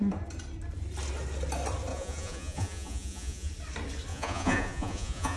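Dried pizza seasoning shaken from a small glass jar onto chopped vegetables in a plastic bowl: a few light taps and rustles over a steady hiss and low hum.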